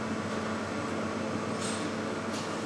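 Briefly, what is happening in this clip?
Steady machine hum with a constant low tone and an even hiss above it, unchanging throughout.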